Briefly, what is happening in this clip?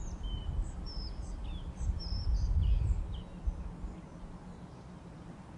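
Wild birds singing in a forest.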